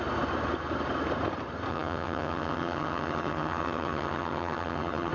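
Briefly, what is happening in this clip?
A 2013 Honda CB500X's parallel-twin engine through a Staintune exhaust, ridden on a rough dirt road.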